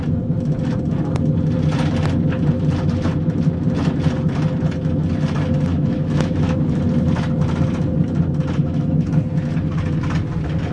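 Steady low rumble inside a cable-car gondola cabin as it rides along the cable, with a constant hum and scattered light clicks and rattles.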